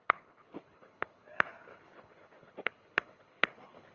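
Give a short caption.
Stylus tip tapping on a tablet's glass screen during handwriting: about eight sharp, irregularly spaced clicks over faint room hiss.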